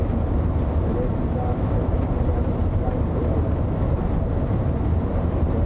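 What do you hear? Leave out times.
Coach bus cruising on a highway, heard from the driver's cab: a steady, loud drone of diesel engine and tyre/road noise.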